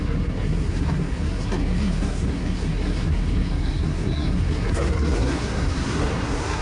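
Interior running noise of an ES2G 'Lastochka' (Siemens Desiro RUS) electric multiple unit, heard from inside the passenger car: a steady low hum of the traction equipment and running gear, with occasional light clicks from the wheels on the track.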